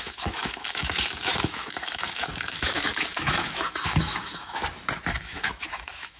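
Pokémon card blister pack being torn open by hand: irregular crinkling and tearing of its plastic and cardboard packaging, dying away in the last second or so.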